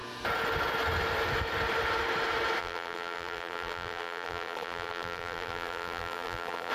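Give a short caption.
Metal lathe running while a boring bar takes a light pass inside a brass bushing to enlarge the bore.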